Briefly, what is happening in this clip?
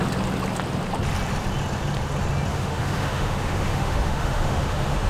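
A vehicle engine idles steadily.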